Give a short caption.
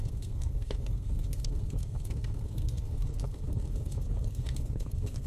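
Campfire crackling: a steady low rumble with frequent sharp pops and snaps.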